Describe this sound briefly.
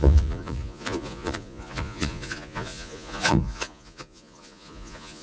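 A string of irregular knocks and thumps.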